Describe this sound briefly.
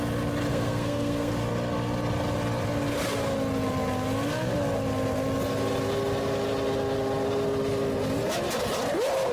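Formula One car engines running at a fast, steady idle, several at once, with short throttle blips.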